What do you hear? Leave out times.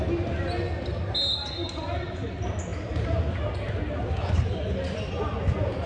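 Basketball bouncing on a hardwood gym court amid voices in a large, echoing hall.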